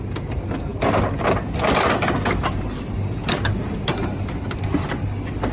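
Plastic clicks and rattles as the front cover of a split air conditioner's indoor unit is unclipped and lifted off, the busiest clatter about a half to two and a half seconds in, then a few scattered clicks, over a steady low hum.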